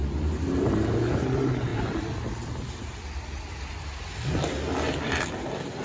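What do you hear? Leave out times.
Performance cars pulling away and passing along a wet city street, their engines revving in several loud swells over the hiss of tyres on the wet road.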